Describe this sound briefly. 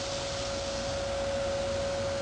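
Abplanalp through-feed surface grinding system for laminated steel E-cores running: a steady mechanical whir and hiss over a constant hum, dry grinding and brush cleaning stations at work.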